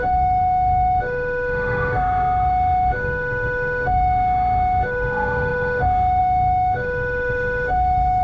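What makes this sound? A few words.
level-crossing siren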